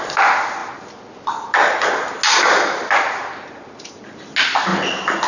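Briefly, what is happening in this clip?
Celluloid-type table tennis ball struck by rubber paddles and bouncing on the table in a rally.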